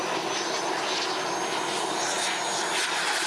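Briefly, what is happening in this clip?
Jets Munt Merlin M90 turbine of a 1/7-scale TNT Models F-16 model jet in flight: a steady jet rush with a high turbine whine that slowly climbs in pitch.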